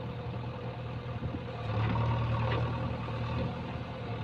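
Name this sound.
backhoe loader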